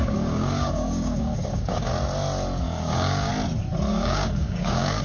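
Big-tire ATV engine revving hard under full throttle, its pitch rising and falling again and again as it drives through dirt.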